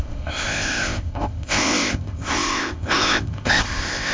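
Yellow DeWalt cordless drill/driver driving screws in several short bursts, its motor whirring up and back down in pitch with each trigger pull, fastening a trim panel back onto the wall.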